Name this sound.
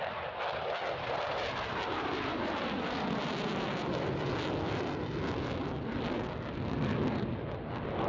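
jet engine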